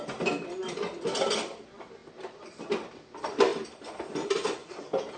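Kitchen utensils and dishes clinking and clattering in a run of irregular knocks as someone rummages through the kitchen for measuring spoons.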